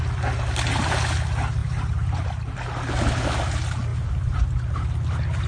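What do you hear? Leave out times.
Water splashing and swishing as a dog wades and swims through a muddy creek, in uneven surges, over a steady low hum.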